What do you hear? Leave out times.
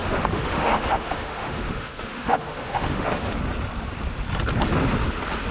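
Mountain bike riding fast down rocky dirt singletrack: wind buffets the rider-mounted camera microphone with a heavy rumble, while the tyres roll over dirt and rock and the bike rattles and knocks over the bumps.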